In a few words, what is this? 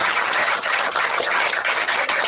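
applause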